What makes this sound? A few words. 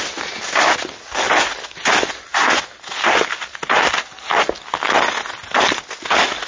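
footsteps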